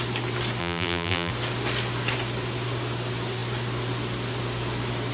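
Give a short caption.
Steady low mechanical hum.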